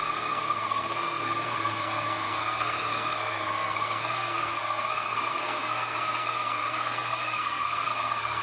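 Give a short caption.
2015 Yamaha FJ-09's 847 cc inline three-cylinder engine being started.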